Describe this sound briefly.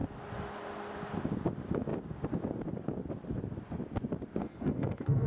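Wind buffeting the microphone in rough, irregular gusts.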